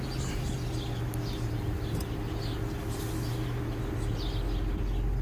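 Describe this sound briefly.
A car engine running steadily under a dense chorus of many small birds chirping from a roosting tree at sundown.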